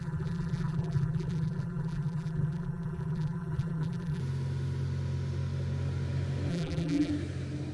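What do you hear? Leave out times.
The Twilight Express Mizukaze's (JR West 87 series) diesel generator engines running steadily at rest, a low even hum.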